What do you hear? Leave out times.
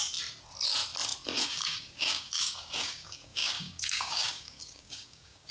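Close-up mouth sounds of a person eating rice and egg curry with her hand.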